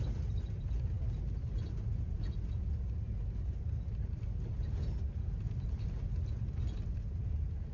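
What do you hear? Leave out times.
Tour bus driving, heard from inside the cabin: a steady low rumble of engine and road noise, with a few brief knocks and rattles along the way.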